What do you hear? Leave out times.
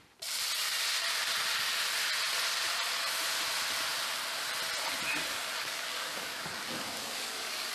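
Liquid hissing and sizzling as it boils off in a hot cast iron skillet over a wood fire.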